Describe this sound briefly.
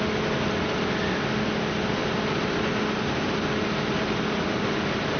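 Kiddie car ride's machinery running steadily as the platform turns: a constant hum with a rushing noise, unchanging in pitch and level.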